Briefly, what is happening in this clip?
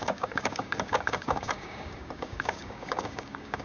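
Irregular small clicks, taps and scrapes of hand work on a motorcycle turn signal lamp: a screwdriver turning the lamp's small screw and the plastic lamp, stalk and metal bracket being handled.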